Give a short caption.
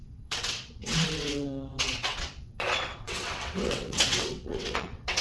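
Plastic Lego bricks clicking and clattering as pieces are handled and snapped together, in quick irregular clicks throughout.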